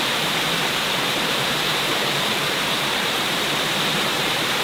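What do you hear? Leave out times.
A rocky forest stream running over a small cascade: a steady, even rush of water with no breaks.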